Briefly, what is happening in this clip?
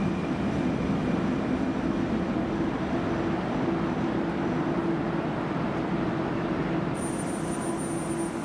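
Fertagus series 3500 double-decker electric multiple unit running alongside the platform: a steady rail rumble with a motor whine on top.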